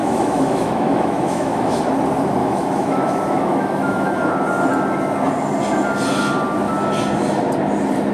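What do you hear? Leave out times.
C151 metro train with Mitsubishi GTO-chopper traction running through a tunnel, heard from inside the car: a steady, loud rumble of wheels and running gear with a constant low hum.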